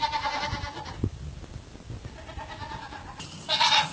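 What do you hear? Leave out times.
Baby goats bleating: four separate bleats, the last one the longest and loudest.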